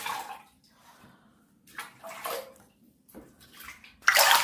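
Water sloshing and splashing in short bursts in a small plastic pet bathtub as a Maltese dog is washed by hand. The loudest splash comes near the end and fades away.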